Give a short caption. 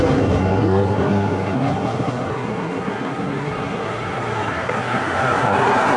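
Street traffic: cars passing one after another, about five pass-bys that each swell up and fade.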